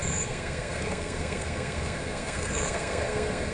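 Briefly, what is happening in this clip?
Steady low rush of a swollen river, with water pouring and trickling off a square lift net as it is hauled up out of the current.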